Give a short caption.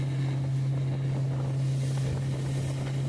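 Motorboat engine running steadily under way, a constant low drone, with wind buffeting the microphone.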